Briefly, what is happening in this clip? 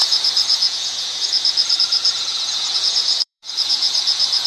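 Crickets chirping in a steady, fast pulsing trill, high-pitched and faint.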